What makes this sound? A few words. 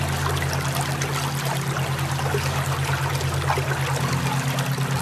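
running water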